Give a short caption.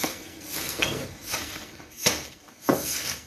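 Woven plastic rubble sacks rustling and crinkling as they are handled and shifted, in a run of irregular rustles and scrapes.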